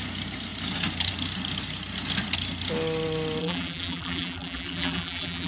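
Tractor engine running steadily while it pulls a Jones small square baler working through rice straw, with a few scattered clicks from the machinery. A short, flat, held tone sounds briefly about two and a half seconds in.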